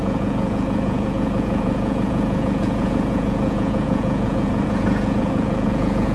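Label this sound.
engine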